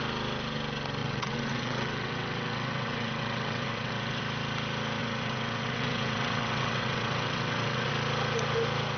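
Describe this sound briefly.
Small single-cylinder engine fitted with a GEET-style fuel processor running steadily, its speed shifting a little now and then.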